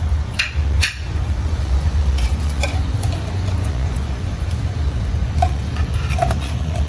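Two sharp clicks close together about half a second in, then a few lighter taps, over a steady low rumble.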